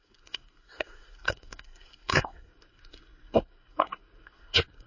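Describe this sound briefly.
Sea water sloshing against a camera held at the surface, with many sharp, irregular slaps and clicks as small waves hit it, over a muffled hiss.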